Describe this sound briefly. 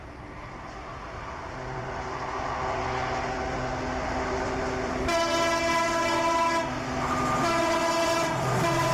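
Passing train with a diesel locomotive sounding its multi-tone air horn.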